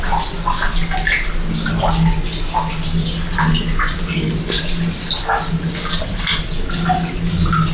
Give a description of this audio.
Descending a metal stairway to the entry of a drift to a former copper mine. The sound of the steps on the stairway and then the sound of dripping water that fills the floor of the entry level. Stolzemburg, alte Kupfermine, Eingang, Weg hinab auf einer Metalltreppe zum Eingang einer alten Kupfermine. Das Geräusch der Schritte auf den Stufen und dann von tropfendem Wasser, das den Boden am Eingangsniveau füllt. Stolzembourg, ancienne mine de cuivre, entrée, Descente d’un escalier métallique vers l’entrée d’une galerie de l’ancienne mine de cuivre. Le bruit des pas sur les marches puis le bruit de l’eau qui coule et s’accumule sur le sol au niveau de l’entrée.